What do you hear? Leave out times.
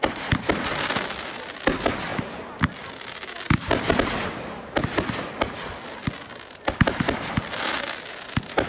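Consumer fireworks going off: an irregular, continuous run of sharp bangs and crackles.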